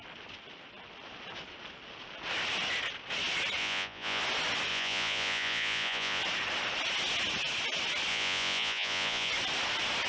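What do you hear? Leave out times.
Wind rushing over the onboard camera's microphone on a Multiplex Heron RC glider in flight.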